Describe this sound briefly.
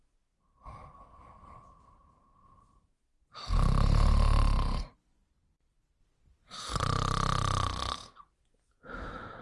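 A person snoring.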